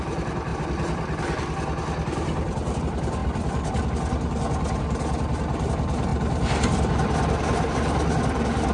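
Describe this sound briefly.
Portable concrete mixer running steadily, its engine turning the drum full of wet concrete.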